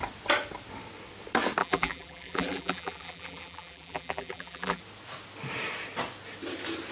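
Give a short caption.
Small irregular clicks, taps and short scrapes of hands fitting a thin glass CCFL backlight tube into the plastic lamp holders of an LCD TV's backlight panel.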